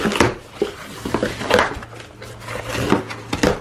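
Cardboard shipping box being opened by hand: packing tape ripping off the top and the cardboard flaps scraping and knocking, about four sharp noises among the rustling.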